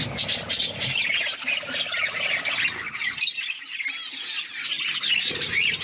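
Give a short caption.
A flock of budgerigars chattering and chirping continuously, many birds calling over one another in a busy, high-pitched warble.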